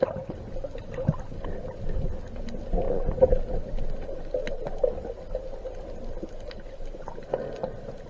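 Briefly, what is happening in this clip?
Underwater ambience picked up by a submerged camera.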